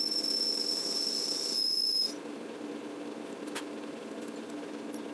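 Metal lathe running with a steady low hum while a small round-nose cutting tool squeals with a high, steady whistle as it cuts the clutch hub, cutting off abruptly about one and a half seconds in. A single sharp tick follows a little later.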